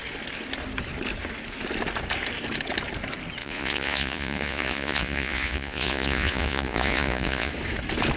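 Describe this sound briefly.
Full-suspension mountain bike descending rocky singletrack at speed: tyres rolling over dirt and rock, chain and frame rattling with frequent sharp clicks and knocks, over a steady rush of wind on the microphone.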